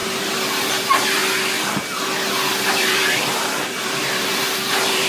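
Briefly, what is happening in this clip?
Henry vacuum cleaner switched on, its motor spinning up with a quickly climbing whine.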